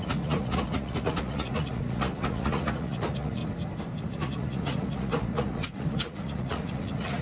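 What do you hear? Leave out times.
Belt-driven mechanical power hammer pounding a red-hot steel bar being forged into a pickaxe: rapid, regular blows over a steady low hum of the running machine.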